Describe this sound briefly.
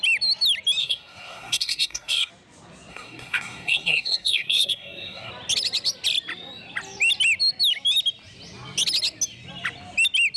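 Oriental magpie-robin singing loudly and energetically in a cage.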